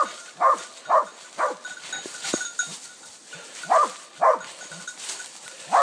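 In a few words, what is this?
dog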